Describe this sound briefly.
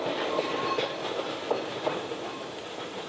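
Narrow-gauge steam locomotive hauling a train past.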